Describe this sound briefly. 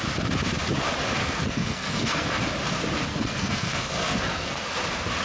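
Lava fountaining and spattering on the Erta Ale lava lake: a continuous rushing, surf-like sound broken by irregular splashes, with wind buffeting the microphone.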